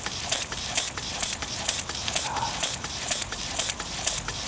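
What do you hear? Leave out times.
Homemade single-cylinder, single-acting model steam engine running.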